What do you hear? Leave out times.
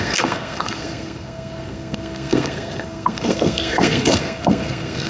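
Scattered short knocks and taps on a plastic fishing kayak while a baitcasting reel is cranked to retrieve a cast.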